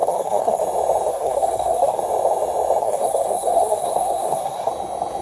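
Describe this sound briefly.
Radio-controlled model truck's electric motor and gearbox whirring steadily as it hauls a loaded trailer through dirt, with a faint high whine that drifts up and down in pitch.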